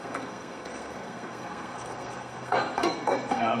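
Metal clinks and knocks as a long axle bolt is fed through a zero-turn mower's front caster wheel and fork, a few sharp strikes coming near the end.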